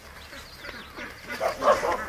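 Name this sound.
poultry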